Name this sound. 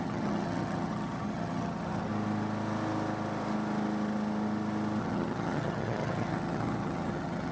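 lawn mower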